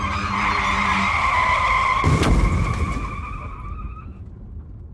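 Car tyres screeching in a long skid, with a crash impact a little over one and a half seconds in; the screech fades out over the next two seconds.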